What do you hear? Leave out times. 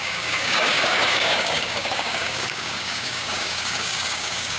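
Toy train running steadily on its track.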